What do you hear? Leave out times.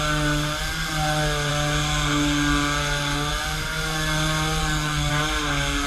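Black & Decker Mouse detail sander (KA168K) running steadily while it sands a wooden tabletop. Its motor hum wavers slightly in pitch as it is pushed across the wood.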